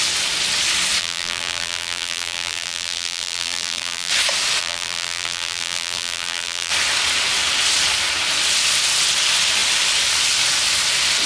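Beef steak strips searing in hot oil in a Lodge cast-iron skillet: a loud, steady sizzle.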